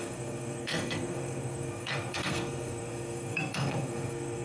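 Steel 1-2-3 blocks set down and shifted on a CNC mill's T-slot table: a handful of sharp metal clinks, spread over the few seconds, with a pair close together in the middle and another near the end.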